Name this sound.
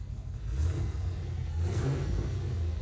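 car exhaust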